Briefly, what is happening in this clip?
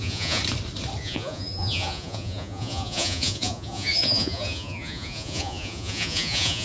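Footsteps crunching through dry leaf litter and twigs.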